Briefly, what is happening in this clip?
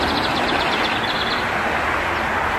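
Steady outdoor background noise.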